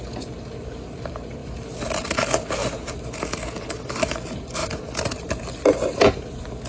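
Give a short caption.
A handmade paper blind bag being handled and opened: paper rustling and crinkling in uneven spells, with scattered sharp taps and clicks.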